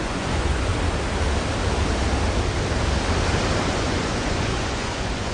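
A large waterfall pouring down granite: a steady rushing of falling water with a low rumble underneath.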